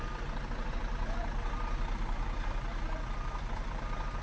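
Heavy diesel machinery running steadily with a deep rumble, with a few faint short beeps now and then.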